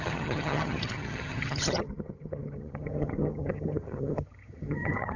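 Pool water splashing loudly as a swimmer dunks a ball on a poolside hoop. About one and a half seconds in, the sound turns suddenly muffled as the microphone goes underwater, leaving a dull churning of water with soft knocks.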